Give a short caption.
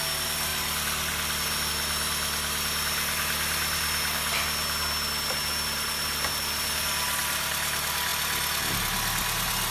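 Peugeot 306's 1.6-litre TU5JP (NFZ) eight-valve four-cylinder petrol engine idling steadily, heard close around the engine bay.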